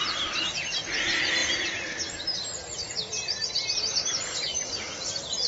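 Dawn chorus: many birds singing at once, a faint, dense stream of short high chirps and trills.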